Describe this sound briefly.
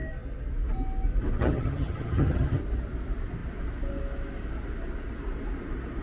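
Electric commuter train running on rails, heard from inside the front car.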